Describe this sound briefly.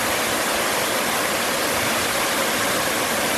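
Waterfall cascading over stepped rock ledges into a creek: a steady, even rushing of falling water.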